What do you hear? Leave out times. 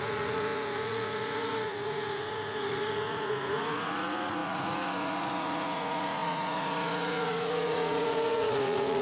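Small-block V8 of a modified pulling tractor at full throttle hauling the sled.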